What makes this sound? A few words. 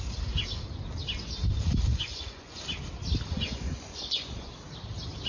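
cat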